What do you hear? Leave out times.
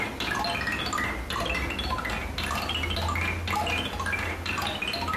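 A wooden ball, with a bell set inside it, rolling down the large Sazanami marble tower by Miura Kiji, tapping its spiral of graded unpainted wooden rods in quick rippling runs of xylophone-like wooden notes.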